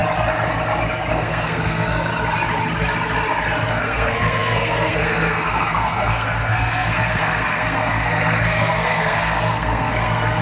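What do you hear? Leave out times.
Fishing boat's engine running steadily, a low, evenly pulsing hum that does not change speed.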